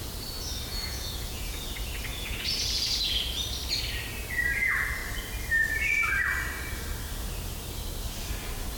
Chem. des Charmettes, Chambéry, France - Loriots aux Charmettes
Dans le bois des Charmettes tout près de Chambéry et relativement abrité des bruits de la ville, chants de loriots et troglodyte mignon.
France métropolitaine, France, 28 April, 10:00